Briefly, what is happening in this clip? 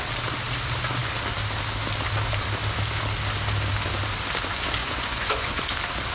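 Steady rain falling on leaves and ground, with many scattered drops ticking close by, and water spilling over the rim of a birdbath fountain.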